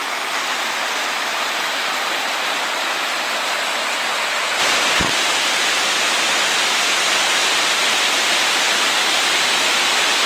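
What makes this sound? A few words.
stream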